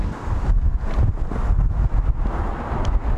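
Toyota Town Ace van driving slowly past, its engine and tyres heard under heavy wind buffeting on the microphone, which makes a strong, uneven low rumble.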